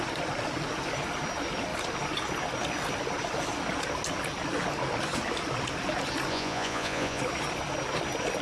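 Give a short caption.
Steady rushing trickle of a stream.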